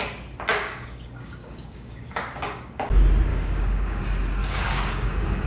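A few sharp knocks of containers being handled, then about two and a half seconds in water starts running and splashing, swelling in surges, as water is put down for washing a kitchen floor.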